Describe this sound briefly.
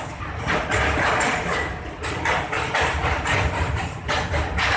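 A train running across a steel truss rail bridge, heard at an open coach window.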